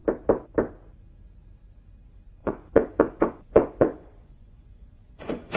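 A fist knocking on a panelled door in three bursts of quick knocks with pauses between: about five, then about six, then two or three more near the end.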